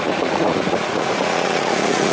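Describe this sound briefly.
Jet engines of an Airbus A330 running at low power as it taxis and turns on the runway, a steady noisy hum, with wind buffeting the microphone in uneven crackles.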